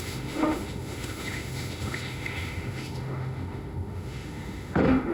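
Chicken stock being poured into a slow cooker's crock, a faint steady trickle of liquid. About five seconds in come two sharp knocks.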